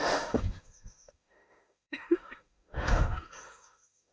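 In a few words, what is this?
breathing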